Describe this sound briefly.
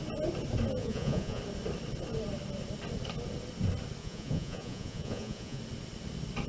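Low room noise with faint, indistinct voices murmuring in the background.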